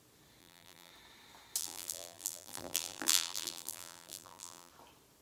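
A dog close to the microphone making a quick run of short, sharp, noisy sounds for about two and a half seconds, starting about one and a half seconds in.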